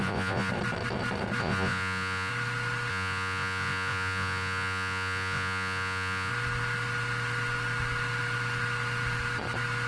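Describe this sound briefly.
Toshiba X300 Performance 6TB 7200 rpm hard drive (HDWR460) running a read/write benchmark: a dense, rapid clatter of head-seek clicks over the steady hum of the spinning platters.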